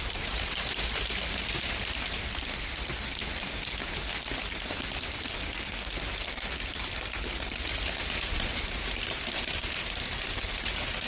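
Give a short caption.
Steady rain falling on garden foliage.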